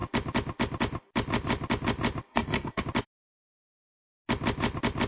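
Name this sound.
typewriter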